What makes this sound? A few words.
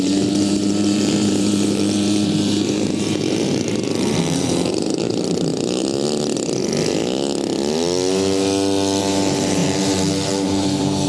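model aircraft engine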